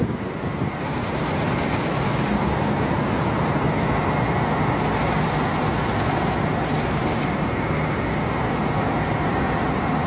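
Steady city street noise: a continuous rumble and hiss of traffic.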